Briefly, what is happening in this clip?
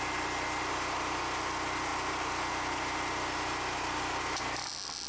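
DeWalt angle grinder with a wire wheel running against the sheet-metal seam of a rocker panel, cleaning it to bare metal for welding.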